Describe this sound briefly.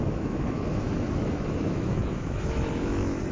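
KTM 500 EXC's single-cylinder four-stroke engine under way, its pitch rising and falling again and again as the throttle is opened and closed and the gears change.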